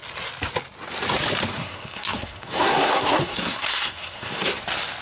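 Cardboard box being handled and its bubble-wrap packing pulled out: irregular crinkling, rustling and scraping, with a few sharper crackles.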